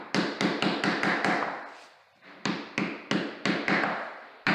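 Hand mallet tapping a luxury vinyl floor plank into place. A quick run of sharp taps, a pause of about a second, then another run.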